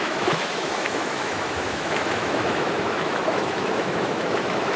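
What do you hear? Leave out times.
Sea waves washing in over shoreline rocks.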